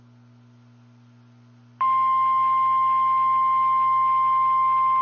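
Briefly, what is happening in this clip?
NOAA Weather Radio warning alarm tone.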